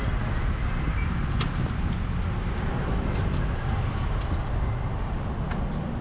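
Steady low rumble of wind and road noise from riding a bicycle, with a sharp click about one and a half seconds in; the rumble eases a little near the end.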